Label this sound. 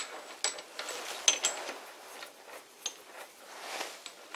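lathe chuck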